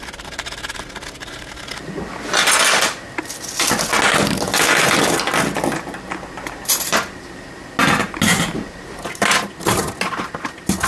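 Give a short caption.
Watchmaker's tweezers and a steel tool scraping and clicking against a rusted watch rotor, working a rusted-on pinion free. Light clicks and scratches throughout.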